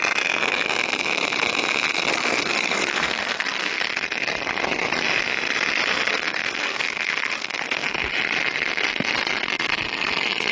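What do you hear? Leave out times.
Ground fountain fireworks burning.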